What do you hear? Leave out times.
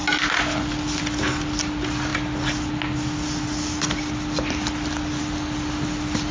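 Cardboard box flaps being folded back and plastic-wrapped shirts handled.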